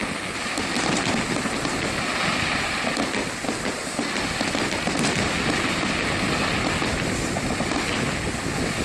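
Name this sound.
fireworks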